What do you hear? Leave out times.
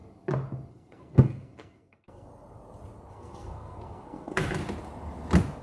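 A wooden spoon tapping lightly on a glass food container.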